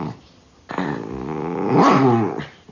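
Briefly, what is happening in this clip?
Red miniature poodle growling in play while tussling with a sock: three growls.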